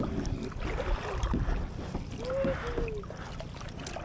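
A kayak being paddled on a lake: water sloshing and dripping off the paddle, with a few light knocks.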